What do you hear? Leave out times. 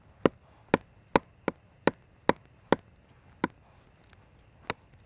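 Axe chopping wood.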